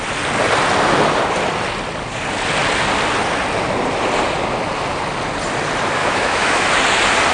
三芝區後厝里, New Taipei City, Taiwan - Small beach
Sound of the waves, Small beach
Zoom H2n MS+H6 XY
15 April 2016